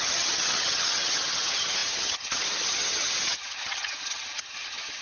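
Circular saw running as it is slid back and forth across the notches in the cedar posts to plane them smooth, an even hissing noise that breaks off briefly and then stops about three and a half seconds in. Faint handling clicks follow.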